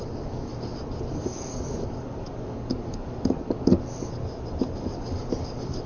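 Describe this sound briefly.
A screwdriver turning the screws that hold the top back onto a small-engine carburetor: small scratchy clicks and scrapes of metal on metal.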